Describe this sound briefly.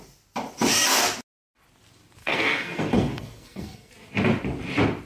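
Large laminated wooden bed panel being handled on a storage-bed frame.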